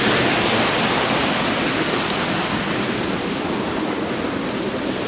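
Small waterfall pouring into a stream pool: a steady rush of water that slowly fades.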